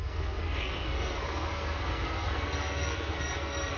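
Induction cooktop running with a steady low hum and fan whir, with faint short beeps repeating in the second half.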